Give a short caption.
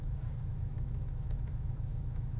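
Steady low hum with a few faint scattered ticks.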